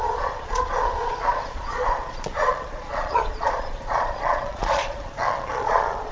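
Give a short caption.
Dogs barking and yelping over and over, many short calls close together.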